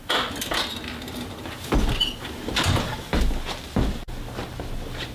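Several irregular knocks and thumps, half a second to a second apart, then a faint steady hum.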